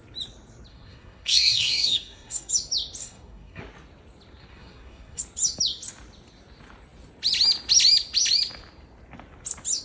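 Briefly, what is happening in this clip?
Brown-eared bulbul calling.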